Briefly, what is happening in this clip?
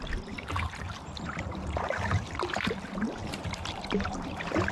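Kayak paddle strokes in pond water.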